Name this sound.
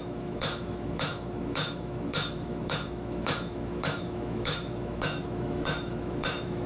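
hammer on anvil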